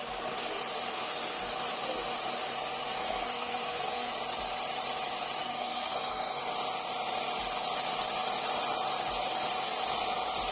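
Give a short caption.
Electric hot-air popcorn maker running, its blower fan whirring steadily with a held whine as it heats and tumbles the corn kernels in the chamber.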